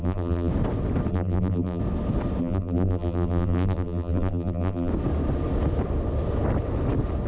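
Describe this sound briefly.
Freight train running along the rails: a steady rumble of wheels and wagons with wind buffeting the microphone.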